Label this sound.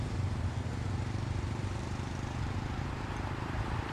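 motorcycle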